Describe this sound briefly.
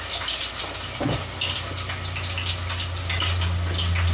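Breaded coconut shrimp deep-frying in a pot of oil: a steady crackle of many small pops and sizzles.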